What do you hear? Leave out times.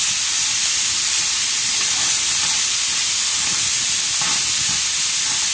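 Steady crackling hiss of a stick-welding arc together with an angle grinder grinding steel, both running without a break, on a loader bucket's teeth.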